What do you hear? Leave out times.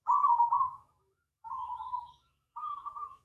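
Zebra dove (local perkutut) cooing: five short, rolling trilled phrases with brief gaps between them, the first the longest.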